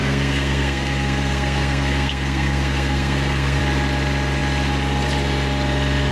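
Toro Greensmaster 3250-D riding greens mower's diesel engine running at a steady speed as the mower drives across the lawn, with one brief click about two seconds in.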